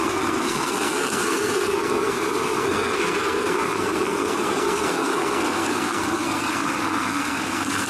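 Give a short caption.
Sea waves washing on the shore.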